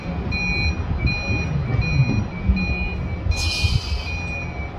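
Vehicle reversing alarm beeping steadily, about two beeps a second, over a low rumble, with a short hiss about three and a half seconds in.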